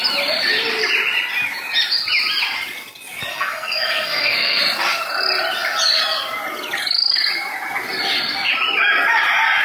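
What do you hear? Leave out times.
Dawn chorus: many birds chirping and twittering continuously and overlapping, with roosters crowing several times among them.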